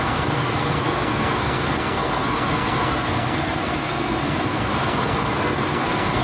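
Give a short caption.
Gas furnace running: burners firing with the draft inducer and blower fans going, a steady rushing drone with a faint steady whine through it.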